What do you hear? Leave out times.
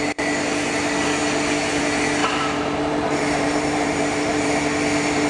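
Foam slicing machine running steadily while it cuts memory foam into a thin continuous sheet: a constant mechanical hum with several held tones.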